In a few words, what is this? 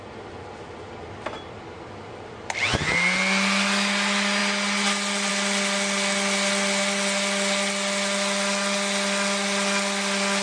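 palm sander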